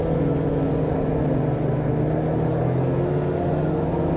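Polaris snowmobile engine running steadily under way along the trail, its pitch rising and falling slightly.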